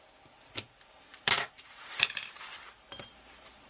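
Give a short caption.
A run of short taps and knocks.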